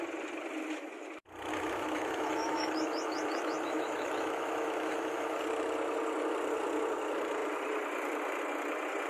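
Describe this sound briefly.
A motor running steadily.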